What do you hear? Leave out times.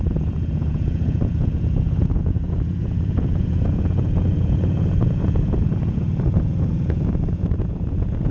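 Harley-Davidson Sportster 1200 Custom's air-cooled V-twin running steadily under way at city speed, with wind rushing over the microphone.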